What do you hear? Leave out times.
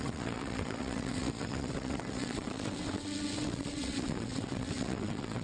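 Motors and propellers of a radio-controlled camera aircraft droning steadily at one pitch, lifting slightly in pitch a few times, with wind rushing over its microphone.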